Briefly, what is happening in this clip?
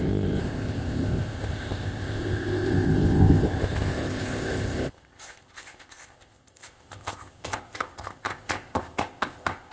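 A motorcycle engine running.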